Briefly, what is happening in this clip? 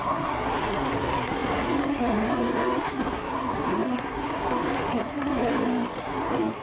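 Off-road racing engine revving up and down continuously as the throttle is worked on and off, over steady wind and trail noise.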